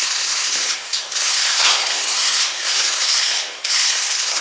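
Many press camera shutters firing in rapid, overlapping bursts as a dense high clatter, broken by a couple of short pauses.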